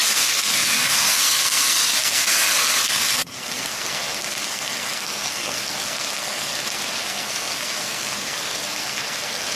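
Pheasant pieces sizzling as they fry on high heat in ghee in a cast-iron pot, a steady hiss. About three seconds in it drops suddenly to a quieter, even sizzle.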